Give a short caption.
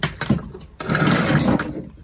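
Handling noise of a plastic light-switch plate and a round LED downlight being slid and shifted on a desk.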